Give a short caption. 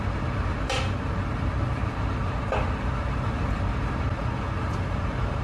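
Thick butter chicken gravy simmering in a pan, with three sharp pops as bubbles burst in the sauce, over a steady low hum.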